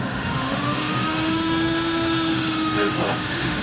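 Hot-drink dispenser running, its motor whirring steadily as a light-brown drink pours from the nozzle into a paper cup.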